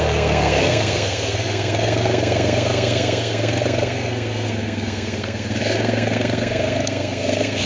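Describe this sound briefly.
Yamaha Grizzly 450 ATV's single-cylinder engine running while riding.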